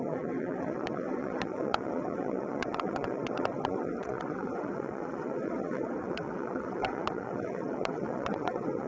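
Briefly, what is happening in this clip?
Steady running noise of dairy-shed machinery, with scattered sharp clicks and knocks over it.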